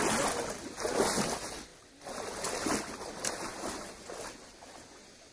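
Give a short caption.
Legs wading through a knee-deep stream, water splashing with each stride.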